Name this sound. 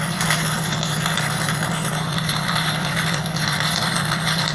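arc welder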